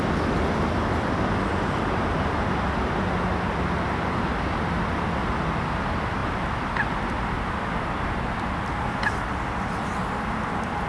Heinz-Nixdorf-Ring, Paderborn, Deutschland - Hoepperteich ueber Wasser
My ministry
for you
says the place
is this:
There is a nest
in the middle of
everything
and you can come and go
as you like
as long as you
cry out
to me.